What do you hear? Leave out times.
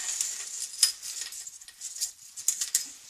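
Clear vinyl tubing being pushed and fed into a corrugated stainless-steel flexible faucet hose by hand: rustling and scraping of plastic against the metal hose, with scattered light clicks.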